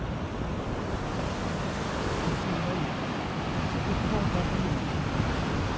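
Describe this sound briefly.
Footsteps and rustling through dry ferns on a path, with scattered small clicks.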